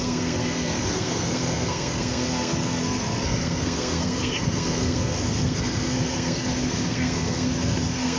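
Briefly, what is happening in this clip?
Speedboat under way at speed: a steady engine drone with several held tones over the continuous rush of water along the hull.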